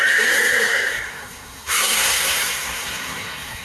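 A man's two long, noisy breaths, the first about a second and a half long and the second about two seconds.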